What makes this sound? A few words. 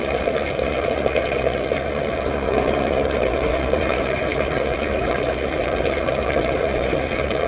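hum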